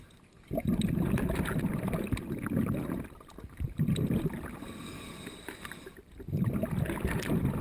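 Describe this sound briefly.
Scuba diver breathing through a regulator underwater.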